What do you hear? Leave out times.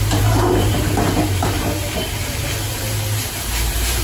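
A metal ladle stirring and scraping a moringa leaf and flower stir-fry in an aluminium kadai, with a light sizzle.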